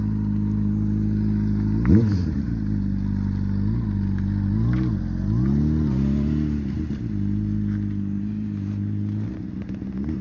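Honda CBR600RR's inline-four engine idling, blipped sharply about two seconds in, then revved up and down several more times as the bike pulls away slowly.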